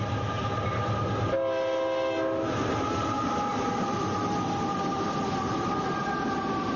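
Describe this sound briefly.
Train passing on the rails.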